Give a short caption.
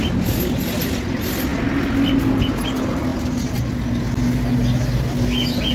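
Steady background rumble of road vehicles.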